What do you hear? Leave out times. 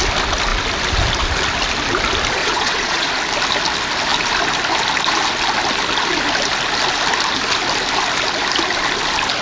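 A stream's water running steadily.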